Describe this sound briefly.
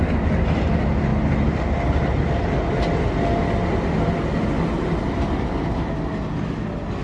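Goods train passing close by: a diesel locomotive's engine rumbles as it comes through.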